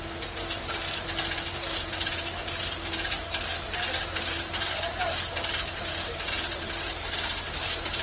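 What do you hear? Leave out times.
Lever chain hoist being worked back and forth.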